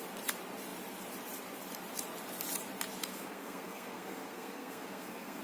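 Tarot cards being handled, drawn from the deck and laid on a cloth-covered table: a few faint, irregular clicks and snaps over a steady background hiss.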